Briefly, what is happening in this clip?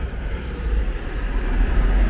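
A car driving past on the street.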